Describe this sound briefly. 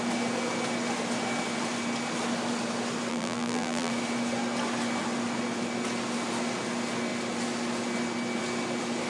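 Steady mechanical hum of an indoor pool hall's machinery: two low steady tones and a higher thin tone over an even wash of noise, unchanging throughout.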